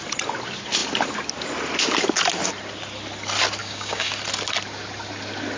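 Stones clicking and knocking together as rocks are picked up and shifted among wet streambed cobbles, the sharpest knock about four seconds in, over a faint trickle of stream water.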